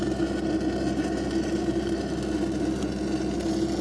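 Stick-welding arc from a 6010 rod, crackling steadily as it fills a hole blown through a thin-ground root bead in steel pipe, with a steady machine hum beneath.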